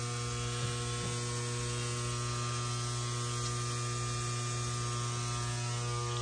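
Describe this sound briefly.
Steady electrical hum with a strong low tone and a ladder of even, unchanging overtones, with a few faint clicks.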